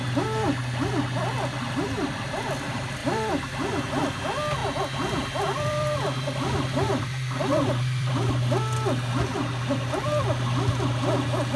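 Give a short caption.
FDM 3D printer running a print.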